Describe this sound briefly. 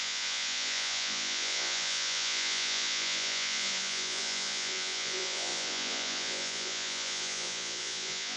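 Stick (shielded metal arc) welding on steel plate: the electrode's arc burning with a continuous, even hiss.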